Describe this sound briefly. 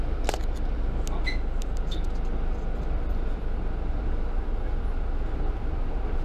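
Engine and road noise inside a moving double-decker bus: a steady low rumble.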